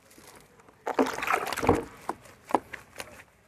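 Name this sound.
water splashing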